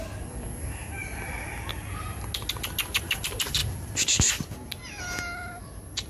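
Young cat meowing from a tree: one falling meow a little after the middle, with another starting at the very end. Before the first meow comes a quick run of about ten sharp clicks, then a short, louder scratchy burst.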